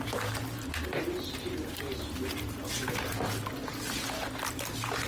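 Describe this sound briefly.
Scattered sharp clicks and light knocks from a container and raw chicken pieces being handled while they are seasoned, over an intermittent low hum.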